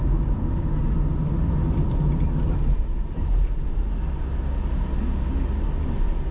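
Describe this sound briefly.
Car's engine and road noise heard from inside the cabin while driving at a steady pace: a continuous low hum and rumble.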